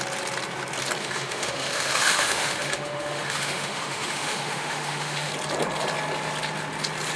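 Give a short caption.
Meitetsu μSKY (2000 series) electric train running, heard from inside the car: a steady rumble and hiss of wheels on rail with a faint motor whine and occasional light clicks.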